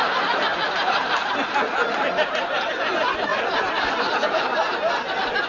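Comedy club audience laughing, a steady crowd laugh that eases slightly near the end.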